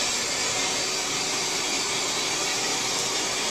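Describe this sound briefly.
Steady whirring noise of a small electric motor with a low hum underneath.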